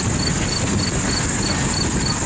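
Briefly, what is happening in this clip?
A steady high-pitched drone of insects.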